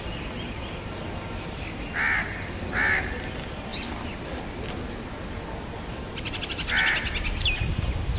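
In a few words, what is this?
crow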